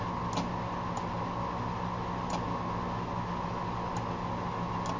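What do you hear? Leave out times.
About six light computer-mouse clicks, irregularly spaced, over a steady low electrical hum with a faint steady tone above it.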